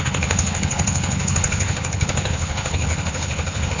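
Stationary engine driving a pump, running steadily at a fast, even chug.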